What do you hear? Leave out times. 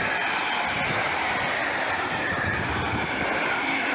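Intermodal container freight train approaching and passing at speed.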